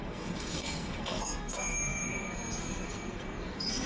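A few metallic knocks and clinks from a steel elevator door frame being handled, one leaving a ringing tone that hangs on for about a second and a half.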